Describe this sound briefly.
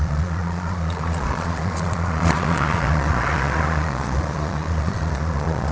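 Steady low outdoor rumble.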